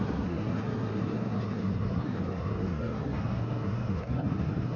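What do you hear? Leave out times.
Bus engine and road noise heard from inside the cabin while cruising on a highway, a steady drone.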